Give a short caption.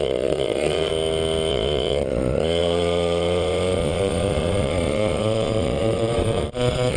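Vintage 100cc McCulloch MC8 two-stroke kart engine running hard at high revs.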